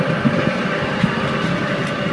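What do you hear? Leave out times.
A vehicle running along the road, heard from on board: a steady drone of motor and road noise.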